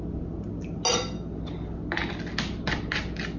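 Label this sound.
spoon and bowl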